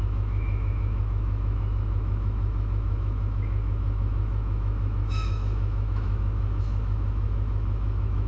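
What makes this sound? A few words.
diesel locomotive engine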